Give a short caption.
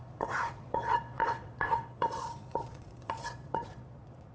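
Shredded potato stir-fry sizzling in a wok, with a few sharp clicks of a wooden spatula; the sizzle fades out.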